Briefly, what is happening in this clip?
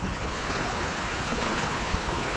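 Small waves washing and breaking over a shallow sandy shoreline, with wind rumbling on the microphone.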